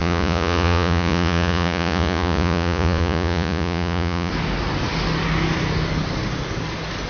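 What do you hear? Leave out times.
Passing road traffic: trucks going by with engine noise and tyre hiss.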